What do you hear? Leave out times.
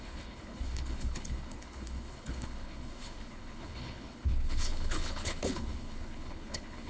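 Cardboard and hard plastic trading-card cases being handled on a tabletop: irregular rustling, scraping and sharp clicks.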